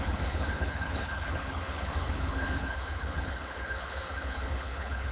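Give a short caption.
Amtrak Heartland Flyer passenger train running.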